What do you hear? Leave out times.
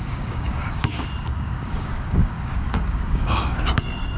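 Molten BG3800 basketball bouncing on an outdoor court.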